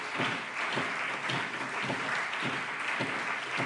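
Applause from the members of a parliament chamber: many people clapping steadily.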